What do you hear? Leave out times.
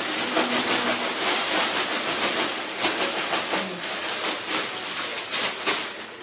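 Clear plastic bags crinkling and rustling as they are handled, a dense run of crackles and rustle throughout.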